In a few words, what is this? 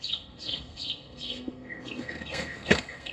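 bird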